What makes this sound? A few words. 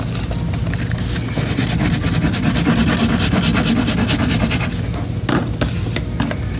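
oil pastel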